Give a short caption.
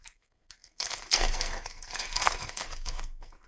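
Foil trading-card packs (2020 Panini Donruss Optic football) being torn open and their wrappers crinkled, one pack after another.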